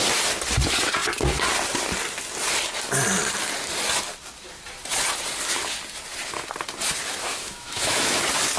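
Nylon fabric, mesh and straps of a Gregory Stout 65 backpack rustling as it is handled, in irregular bursts, with a couple of dull knocks about a half and one seconds in.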